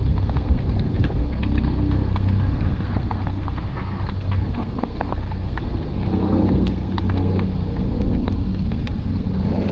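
Large open bonfire burning, crackling with many sharp pops over a low steady rumble.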